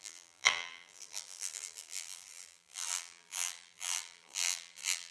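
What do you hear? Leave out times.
Foam pattern being sanded by hand on an abrasive sheet: scratchy rubbing with two sharp clicks.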